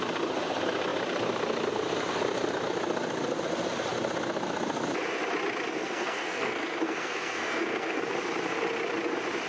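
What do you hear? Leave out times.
A tractor-driven mobile wood chipper running loud and continuously.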